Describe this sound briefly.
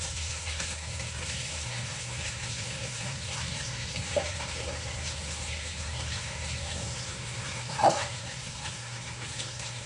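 Koi pond water with small drips, plops and slurps at the surface as koi take floating food, over a steady low hum.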